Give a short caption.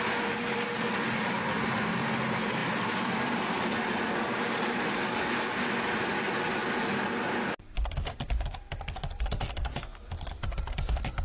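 Soybean splitting and dehulling machine running steadily with a constant hum, as split soybeans feed down its chute.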